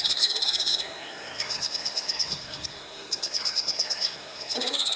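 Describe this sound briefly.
Chorus of autumn crickets chirping.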